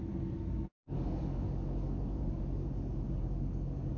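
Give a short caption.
Jet airliner's engines at takeoff power, heard inside the cabin over the wing: a loud, steady low rumble with a thin whine above it, through the takeoff and climb.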